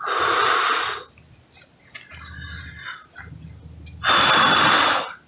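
A person blowing long breaths into a smoking tinder bundle to bring a friction-fire ember to flame: four blows with pauses between, the third the longest and loudest.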